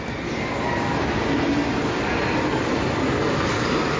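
Steady low rumble of shopping-mall background noise.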